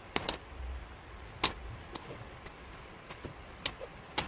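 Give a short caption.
Laser-cut wooden jigsaw puzzle pieces clicking and tapping on a tabletop as they are picked up, moved and fitted, about eight sharp clicks at irregular intervals.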